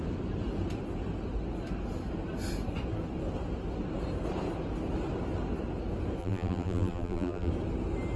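Inside an R142A subway car running through a tunnel: a steady, loud low rumble of the train.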